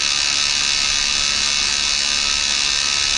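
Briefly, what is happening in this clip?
Steady electrical buzz from a D. C. Johnson FAC-1 lambda control unit pulsing its K-Jetronic bypass frequency valve, under closed-loop control from a simulated oxygen-sensor signal.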